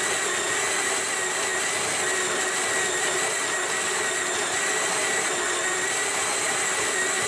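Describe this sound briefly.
Capresso Infinity conical burr grinder's 100-watt electric motor running steadily, grinding coffee beans at the finest setting, with a steady whine over the grinding noise.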